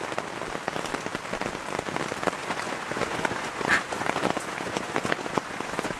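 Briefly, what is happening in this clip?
Rain falling on a hot tent's fabric and clear plastic window, heard from inside.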